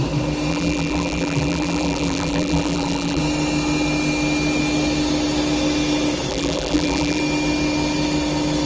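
FDM 3D printer running mid-print: the steady hum of its stepper motors and cooling fan, with a faint high whine above it. The hum dips briefly about six and a half seconds in, then carries on.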